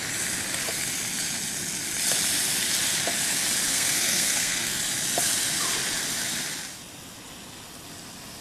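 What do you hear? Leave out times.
Bacon rashers sizzling in olive oil in a non-stick aluminium frying pan on a gas camping stove.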